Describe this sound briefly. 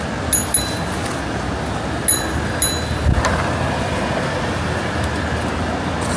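City street ambience: a steady hum of road traffic, broken by a few sharp knocks and light clinks.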